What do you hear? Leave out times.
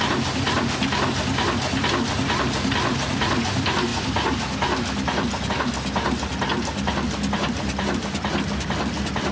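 An old Ruston Hornsby stationary diesel engine running steadily, with a fast, even clatter over a low hum.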